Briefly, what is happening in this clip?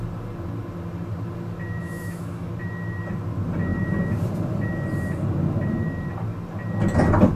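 Siemens Avenio tram braking to a stop.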